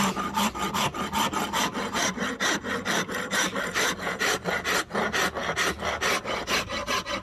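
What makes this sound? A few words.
file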